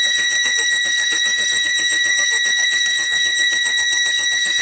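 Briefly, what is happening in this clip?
A person's high-pitched squeal, stretched into one unbroken, unchanging tone with no breath or break, like a looped recording.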